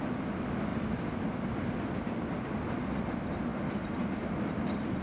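Long CSX mixed freight train rolling past, a steady rumble of railcar wheels on the rail. It cuts off suddenly with a click near the end.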